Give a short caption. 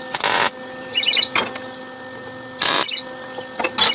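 Short pieces of square steel bar, a metal speed square and welding magnets being set down, slid and knocked together on a steel welding table: irregular clinks and clanks of steel on steel over a steady low hum.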